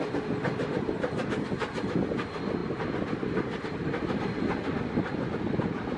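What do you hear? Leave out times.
BB18¼ class 4-6-2 steam locomotive and its train rolling past close by, wheels clattering over the rail joints in a dense run of clicks.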